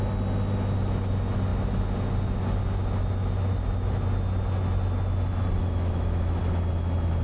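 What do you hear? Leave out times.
Cessna 182's six-cylinder piston engine and propeller running steadily in flight.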